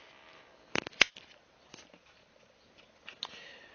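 A few sharp metallic clicks and knocks, two close together about a second in and another near the end, as the cast-iron engine block is turned over on its engine stand.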